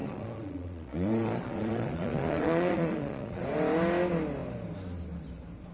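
Off-road 4x4's engine revved in about three surges, its pitch rising and falling, as the vehicle works its way through a rocky gully. The engine is under load on the obstacle.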